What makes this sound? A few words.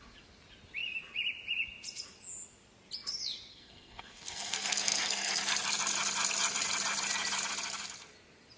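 stirring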